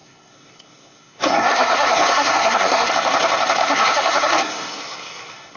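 A VAZ-2107's starter motor cranking its warm four-cylinder engine. The cranking starts suddenly about one and a half seconds in, pulses rapidly at about eight beats a second for roughly three seconds, then stops.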